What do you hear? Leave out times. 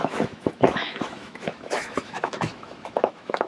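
Sewn fabric purse panel rustling and crinkling as it is turned right side out by hand and its corners are pushed out: an irregular stream of short crackles and rustles.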